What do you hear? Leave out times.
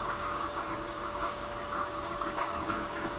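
Drill press spinning a sanding drum, its motor running with a steady hum. A briar pipe bowl is held against the drum, and the rasp of the sanding rises and falls as the wood is worked.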